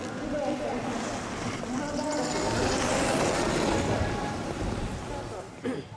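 Ski edges scraping and hissing on snow as a giant slalom racer carves turns past, swelling to its loudest about three seconds in, then fading.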